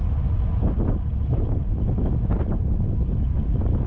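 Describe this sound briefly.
Wind buffeting the microphone of a camera moving along with a road bicycle at riding speed: a steady low rumble broken by many irregular gusty thumps.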